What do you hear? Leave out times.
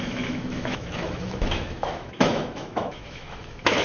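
Crashing, clattering impacts of a computer thrown down a stairwell.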